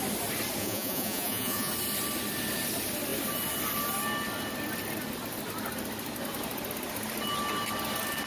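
Fire hose jet spraying high-pressure water onto the seawall rocks: a steady rushing hiss. A faint high whistling tone comes and goes a couple of times.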